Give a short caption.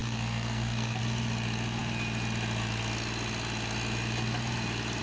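Fiat 480 tractor's diesel engine pulling a heavily loaded sugarcane trolley.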